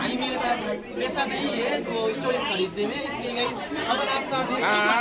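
Several people talking over one another in indistinct chatter.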